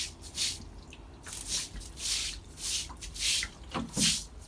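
Short straw hand broom scrubbing a wet concrete floor in quick swishing strokes, about two a second.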